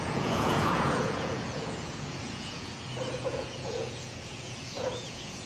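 A large roosting flock of birds chattering and calling together, many overlapping chirps, with traffic noise and a vehicle passing about half a second in.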